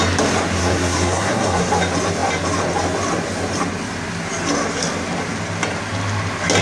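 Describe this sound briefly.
A metal spatula stirring spinach and meat curry in an aluminium pot, the curry sizzling in its oil, with a few sharp knocks of the spatula against the pot. A steady low hum runs underneath.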